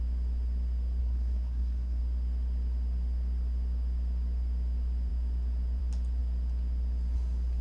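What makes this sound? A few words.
electrical hum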